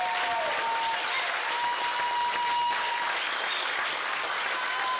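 Audience applauding steadily, with a few long whistles and whoops heard over the clapping.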